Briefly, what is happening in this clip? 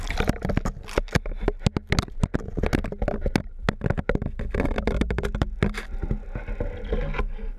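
An underwater camera being lowered down a hole drilled through the ice, its housing knocking and scraping against the ice walls with gurgling, sloshing water.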